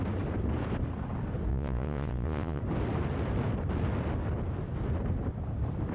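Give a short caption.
Steady wind rushing over an action camera's microphone as a mountain bike rides downhill at speed.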